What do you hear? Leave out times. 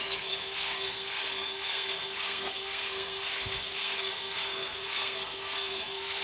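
EGO 56V cordless leaf blower running at full power: a steady whine over a rush of air, pulsing regularly as the chair it is strapped to spins.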